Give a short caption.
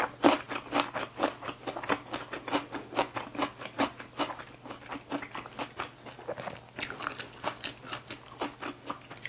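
Close-miked chewing with many crisp, rapid crunches: a person eating cucumber kimbap and boiled pork.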